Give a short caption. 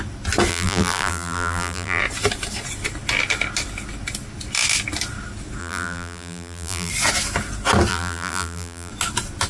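Small die-cut cardstock pieces being handled on a craft table.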